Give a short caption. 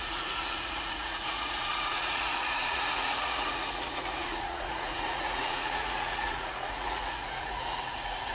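Small four-wheeled electric robot's drive motors and gearing whirring as it drives over a concrete floor.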